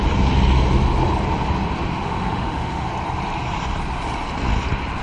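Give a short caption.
Wind buffeting a kayak-mounted camera's microphone as a low, uneven rumble, over a steady rush of water while the kayak is paddled.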